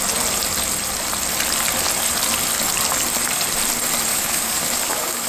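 Food cooking in a pot or pan on the stove: a steady hiss with many small scattered pops and crackles.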